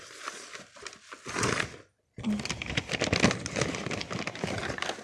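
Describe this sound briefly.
Packing paper crinkling and rustling as hands pull the wrapping open.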